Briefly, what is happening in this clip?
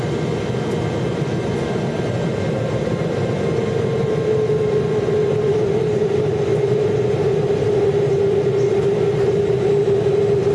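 Cabin noise of a Boeing 777-300ER heard beside its GE90-115B turbofan: a steady rush of engine and airflow with a strong hum.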